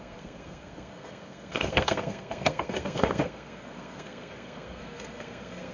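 Socked foot being pushed into a Nike Book 1 sneaker: about two seconds of irregular scuffing and rustling, starting just under two seconds in, over a steady low hum.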